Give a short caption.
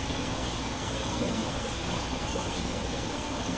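Steady rushing of running water, unbroken and even, with a faint low hum underneath.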